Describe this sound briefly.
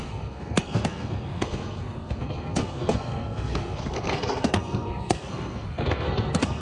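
Aerial fireworks bursting.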